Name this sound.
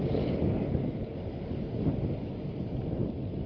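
wind noise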